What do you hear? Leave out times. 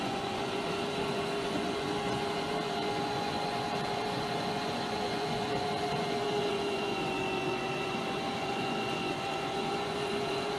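Bosch electric meat grinder's motor running steadily with a constant whine as it grinds watermelon through the cutting plate. The whine dips slightly in pitch late on.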